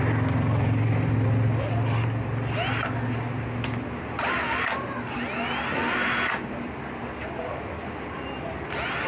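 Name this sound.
cordless drill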